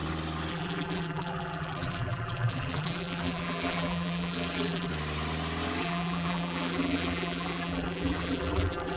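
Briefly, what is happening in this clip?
Lada Niva's engine revving up and down under load as it claws out of a muddy water pit.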